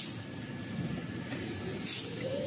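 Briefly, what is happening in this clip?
Tissue-roll production line running.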